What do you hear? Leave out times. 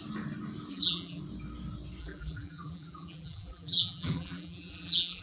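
A bird chirping in the background.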